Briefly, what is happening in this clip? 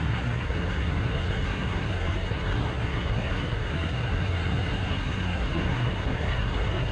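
BMW R1200GS Adventure's boxer-twin engine running under way, mixed with a heavy rush of wind noise.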